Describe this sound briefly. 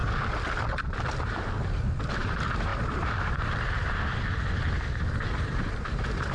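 A mountain bike descending a loose-dirt downhill trail: wind rushing over the microphone and tyres rolling on loose ground, heard as a steady low rumble with a rougher hiss above it.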